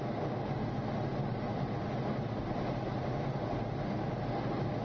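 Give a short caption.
Steady roar of a MiG-29's twin RD-33 turbofans and rushing air, heard inside the cockpit.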